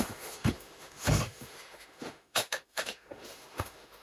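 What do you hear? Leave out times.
Footsteps and scattered knocks from camp gear being handled inside a canvas tent.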